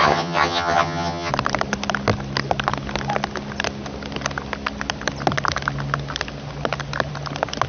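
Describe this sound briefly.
Waterbirds calling.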